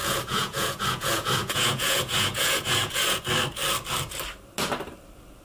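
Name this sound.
hand saw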